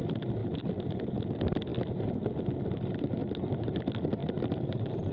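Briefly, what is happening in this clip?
Bicycle being ridden in a cyclocross race: steady rolling and rattling noise of tyres and bike over the course.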